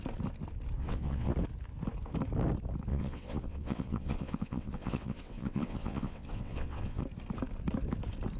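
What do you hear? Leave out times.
Mountain bike descending a rough downhill trail.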